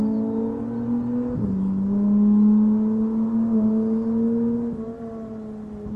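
McLaren Artura GT4 test car's twin-turbocharged 3.0-litre V6 accelerating hard, its pitch climbing and then dropping sharply at two upshifts, about one and a half seconds in and again about four and a half seconds in.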